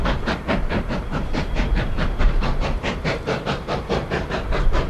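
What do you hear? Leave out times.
Rio Grande K-36 narrow-gauge steam locomotive working hard.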